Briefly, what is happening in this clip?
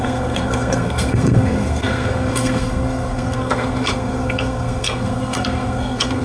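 Scattered small clicks and taps from the Sony PCM-R300 DAT deck's tape mechanism being handled by hand, over a steady low hum.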